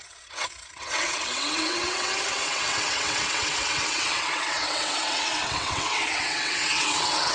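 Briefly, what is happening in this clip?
Corded angle grinder, drawing its power from a portable power station, switched on after a few clicks.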